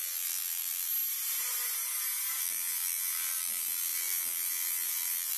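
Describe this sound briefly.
Handheld electric angle grinder running with a high steady whine, its disc grinding down the broken choke post on a chainsaw body until the stub is flat.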